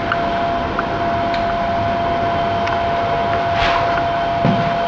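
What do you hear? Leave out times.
Steady machinery drone with a constant mid-pitched whine, with a few light ticks and taps scattered over it.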